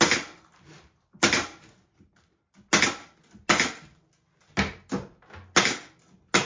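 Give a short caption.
Hand slapping the glued parts of a finger-jointed wooden bee box to seat the joints: sharp wooden knocks in quick runs of several.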